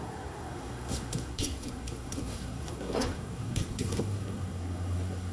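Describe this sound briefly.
Hand socket ratchet clicking as it tightens a terminal nut on the panel.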